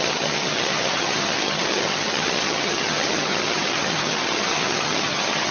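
Steady rush of water pouring down the waterfall's limestone cascades into the stream pool below.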